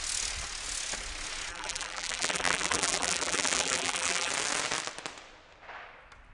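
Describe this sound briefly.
Xplode Crackling Bird fire-bird fireworks burning in the air with a dense hissing crackle.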